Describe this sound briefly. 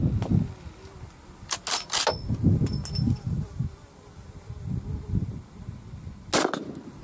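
Two shots from a lever-action carbine firing sabotted .44 Magnum rounds.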